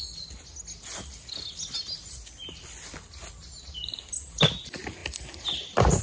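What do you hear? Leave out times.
Small birds chirping and twittering in woodland, over faint rustling in dry leaf litter.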